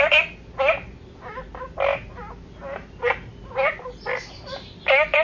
綠屋民宿, 桃米里 Taiwan - Small ecological pool
Frogs chirping, Ecological pool
Zoom H2n MS+XY
10 June 2015, 13:05